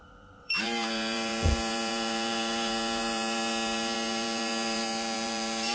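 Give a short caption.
UFree U1376 foil shaver's electric motor running with a steady, high-pitched buzzing whine.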